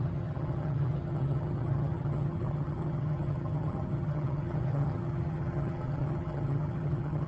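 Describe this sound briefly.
Steady low rumble, without distinct events.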